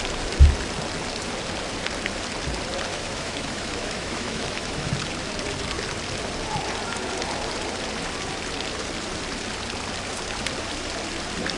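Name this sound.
dive splash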